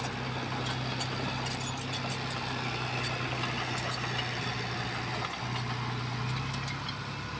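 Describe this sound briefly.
Bulldozer's diesel engine running steadily.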